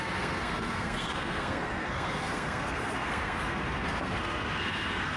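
Steady road traffic noise, an even hum and rush with no single vehicle standing out.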